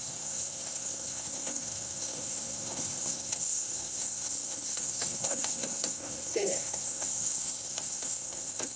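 Julienned carrot and green pepper sizzling as they stir-fry in a nonstick frying pan, with a steady hiss. Long wooden cooking chopsticks tap and scrape against the pan as the vegetables are tossed, in scattered clicks from about two and a half seconds in.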